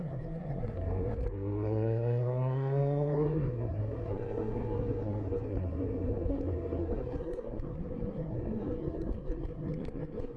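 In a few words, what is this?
motorcycle engine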